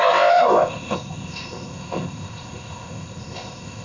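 A short, high-pitched, wavering animal call, under a second long, near the start.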